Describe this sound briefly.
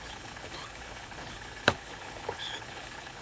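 Two-week-old Snowshoe Siamese kittens mewing: about a dozen high-pitched, wavering cries in quick succession.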